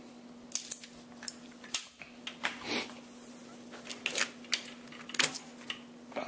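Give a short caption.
Scattered metallic clinks and knocks as a compression tester's hose and fitting are handled at a spark plug hole in a Chrysler Crown flathead six cylinder head, over a steady low hum.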